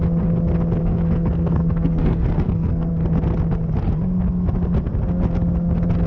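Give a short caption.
Motorcycle engine running at steady revs while the bike is ridden on track, with wind buffeting the microphone.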